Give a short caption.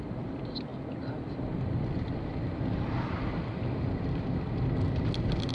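Steady engine and road noise of a compact car, heard from inside the cabin while driving.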